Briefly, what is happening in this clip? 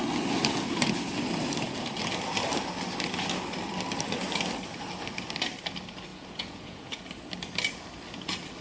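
OO gauge model train of Accurascale PCV bulk cement tank wagons rolling along the track: a steady rumble of wheels on rails with frequent sharp clicks.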